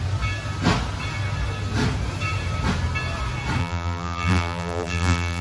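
Dollywood's No. 70, a narrow-gauge Baldwin 2-8-2 steam locomotive, pulling away from a standstill: slow, uneven exhaust chuffs about once a second over a low rumble, with a ringing tone coming and going between the beats.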